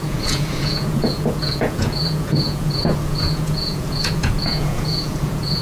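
Small clicks and taps of metal parts as the carburetor linkage on a Stihl 031 AV chainsaw is worked loose by hand, the sharpest about two and a half seconds in. Behind them a high chirp repeats evenly about two and a half times a second over a low steady hum.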